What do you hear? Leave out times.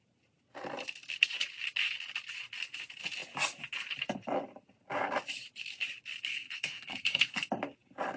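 Scissors cutting through pattern paper: runs of rasping snips, broken by several short pauses between cuts.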